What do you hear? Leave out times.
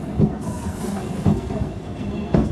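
Wheels of a suburban electric local train rumbling and clattering over rail joints and points as it pulls into the station, heard from on board, with irregular sharp knocks.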